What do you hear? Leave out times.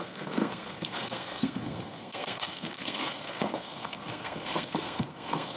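Orange-handled cutters (nippers) gripping and pulling small tacks from the old wooden stem and gunwale of a canoe: irregular clicks, snaps and scrapes of metal on wood.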